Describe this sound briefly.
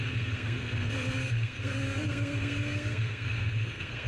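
A quad bike's engine running at a steady, slightly wavering pitch over a rushing noise.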